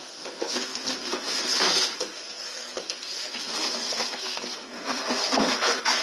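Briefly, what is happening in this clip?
Stiff cardboard panels being slid, flapped and folded into place.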